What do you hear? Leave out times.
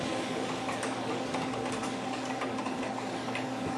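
Quick keystrokes on a Commodore VIC-20's mechanical keyboard, scattered short clicks over a steady hum.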